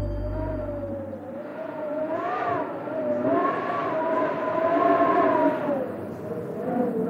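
A long, wavering wail: a single pitch sliding slowly up and down without a break, swelling louder near the end.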